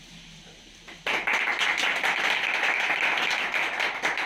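A small group of people clapping their hands, starting suddenly about a second in and dying away just before the end.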